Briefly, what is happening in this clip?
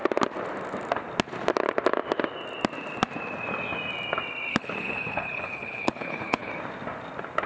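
Aerial fireworks display: a dense run of shell bursts, sharp bangs and crackling.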